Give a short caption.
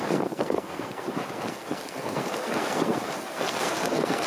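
Footsteps crunching through snow at a walking pace, a steady run of soft impacts, with wind on the microphone.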